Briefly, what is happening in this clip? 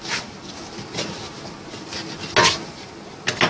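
Thin sheet-metal strip being handled and bent over a wooden workbench: a few sharp metallic knocks and clanks.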